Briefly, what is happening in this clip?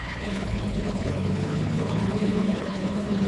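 Two diesel tractor engines, a Swaraj 960 and a John Deere 5050D, running hard under load as they pull against each other on a chain.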